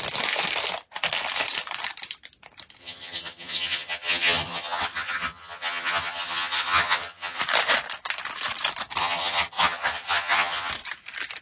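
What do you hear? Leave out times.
Packaging being handled, crinkling and tearing as it is opened.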